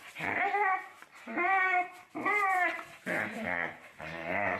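Male Magyar Vizsla giving a string of about six drawn-out whining, howl-like calls with a chew toy in his mouth, each call bending up and then down in pitch. This is excited, happy 'singing', not distressed whining.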